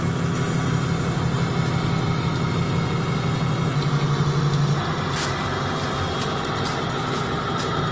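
A steady, dense low rumble with a fast flutter in the low end, engine-like, with a few faint clicks over it.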